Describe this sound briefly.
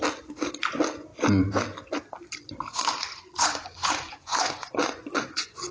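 A person chewing raw round green eggplant with sambal, close to the microphone.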